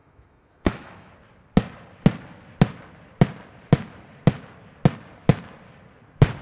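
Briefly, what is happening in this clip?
Aerial firework shells bursting.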